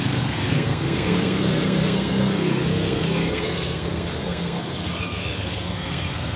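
Crickets chirping steadily in a high, continuous shrill. Beneath them runs the low drone of a GE diesel-electric locomotive (SRT GEA class) as it comes into the station.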